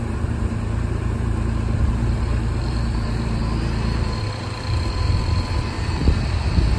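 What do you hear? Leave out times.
Canal workboat's engine running steadily as the boat motors out of a lock, over water rushing through the upper lock gate.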